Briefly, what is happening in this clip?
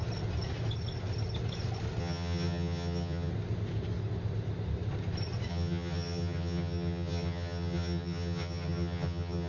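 Tobu bus engine and road noise heard from inside the passenger cabin: a loud, steady low drone.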